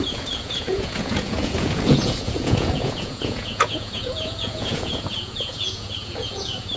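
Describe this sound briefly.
Chickens clucking faintly.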